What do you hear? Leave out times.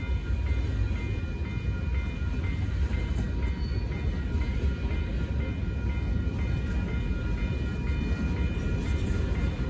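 Freight train cars rolling through a grade crossing: a steady low rumble of steel wheels on the rails. Over it.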